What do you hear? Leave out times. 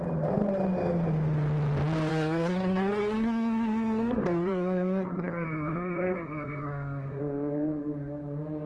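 Rally car engine revving hard up and down through its gears as the car climbs the mountain stage, getting steadily louder as it approaches.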